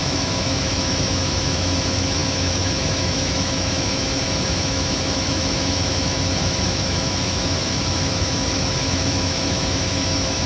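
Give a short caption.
Giddings & Lewis 72-inch CNC vertical boring mill running with its rotary table spinning: a steady mechanical hum and whine with several held tones and a hiss above them.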